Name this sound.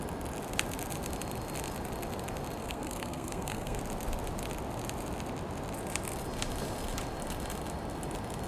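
hiss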